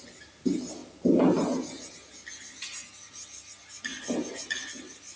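Marker pen writing on a whiteboard: a few short scratchy strokes, the loudest about a second in, with near silence between them.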